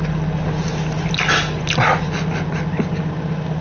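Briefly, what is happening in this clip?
Close-miked chewing and biting of sausage.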